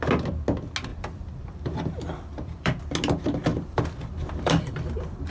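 The plastic exhaust-hose connector of a portable air conditioner being pushed into its rear port and twisted to lock. It gives a series of hard plastic clicks and knocks, with a short scraping slide near the end.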